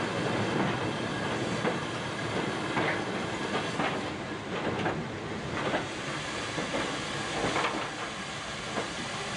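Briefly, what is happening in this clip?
A goods train of wagons rolling slowly past, their wheels clicking and knocking irregularly over the rail joints, with steam hissing.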